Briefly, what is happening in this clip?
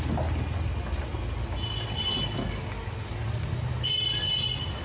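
Steady sizzling hiss of chicken deep-frying in oil, over a low rumble.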